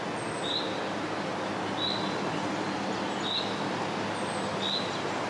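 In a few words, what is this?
bird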